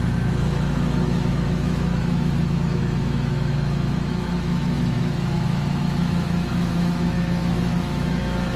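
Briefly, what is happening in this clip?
Scag 36-inch stand-on mower with a mulching kit running steadily while it mows, its engine and blades holding an even note.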